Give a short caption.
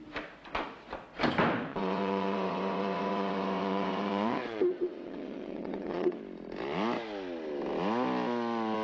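Chainsaw cutting through a log.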